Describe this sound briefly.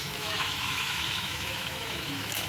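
Onion-tomato masala sizzling in a frying pan, with a few sharp clicks and taps.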